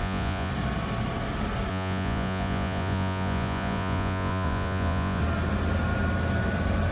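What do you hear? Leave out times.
Helicopter cabin noise in flight: a steady engine and rotor rumble with a faint tone slowly rising in pitch.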